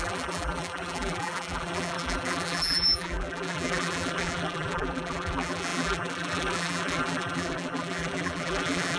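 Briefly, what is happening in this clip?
Torrential rain pouring down on corrugated metal roofs and floodwater: a dense, steady hiss.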